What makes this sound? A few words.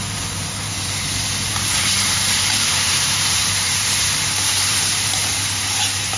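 frying paste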